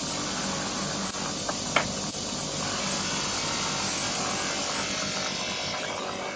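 Clarke 6-inch bench buffer/polisher motor running steadily while a metal hinge is held against its spinning wheel, a brass wire wheel and then a polishing mop, with one sharp click about one and a half seconds in.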